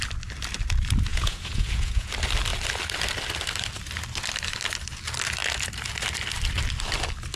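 A small plastic snack packet of peanuts crinkling and rustling in the hands as the peanuts are shaken out onto a plate, loudest in the middle while the pouring goes on.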